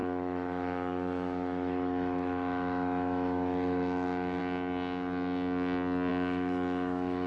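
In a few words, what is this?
ship horn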